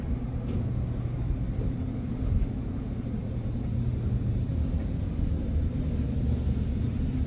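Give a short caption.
Steady low hum and rumble of a hotel corridor's building background, with two constant low tones, and muffled handling and footstep noise from a handheld camera carried along the carpet.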